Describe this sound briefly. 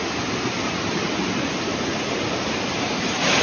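Waterfall cascade rushing steadily over rock steps, a dense even roar of water.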